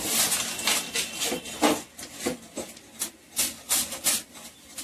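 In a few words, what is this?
broom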